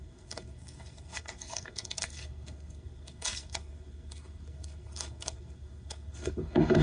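Small scissors snipping through thin paper pattern sheet: a scatter of light snips and paper rustles. A short burst of voice comes near the end.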